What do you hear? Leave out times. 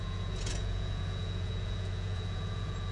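Tractor engine running steadily under load, heard from inside the cab while pulling a loaded grain wagon, with a deep, even drone and a thin, steady high whine over it.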